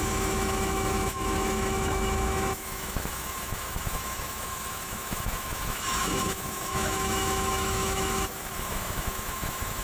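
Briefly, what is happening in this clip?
Sawmill band saw running and ripping lengthwise through a log.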